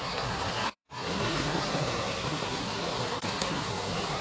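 A small waterfall pouring into a rock pool: a steady rush of white water that cuts out for a moment about a second in.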